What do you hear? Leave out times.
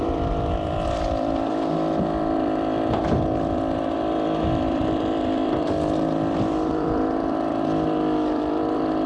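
A small engine aboard a wooden outrigger fishing boat running steadily at an even speed, with irregular low buffeting underneath.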